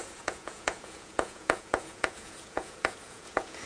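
Chalk writing on a chalkboard: a run of short, sharp chalk taps and strokes, about three a second, some louder than others, as a line of Korean text is written out.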